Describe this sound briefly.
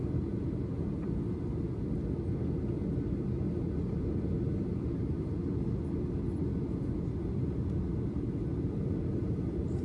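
Steady in-flight cabin noise of a Boeing 737-800: a low, even rumble of engines and airflow.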